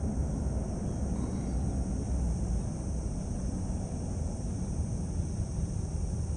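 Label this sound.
jet airliner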